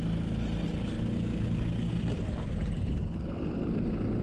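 Small tiller outboard motor running steadily at idle or low speed close by, a low, even drone.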